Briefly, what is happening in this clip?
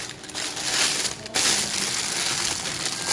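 Disposable plastic piping bag crinkling and rustling in uneven bursts as it is handled and squeezed while being filled with frosting.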